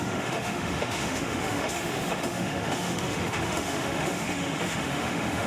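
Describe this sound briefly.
Intercity passenger train coaches rolling past at close range: a steady rumble and clatter of steel wheels on the rails.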